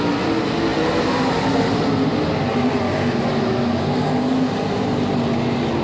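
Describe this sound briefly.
Several winged sprint cars' V8 engines running together at moderate revs, their pitch gently rising and falling as they circle the dirt oval.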